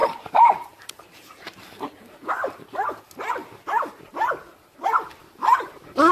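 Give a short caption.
Dogs barking in short, high-pitched yaps: a few loud ones.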